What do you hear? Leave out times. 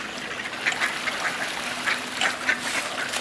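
A large flock of mallards quacking without pause, many calls overlapping.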